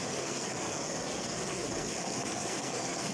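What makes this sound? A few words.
river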